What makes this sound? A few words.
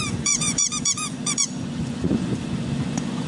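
squeaky toy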